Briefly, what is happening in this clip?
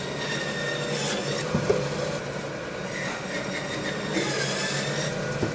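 Butcher's meat band saw running steadily and cutting through a beef front quarter, ribs and all.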